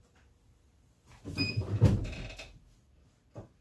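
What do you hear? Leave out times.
Clunks, knocks and thumps of things being handled at a workbench, in two busy bursts with single knocks between them.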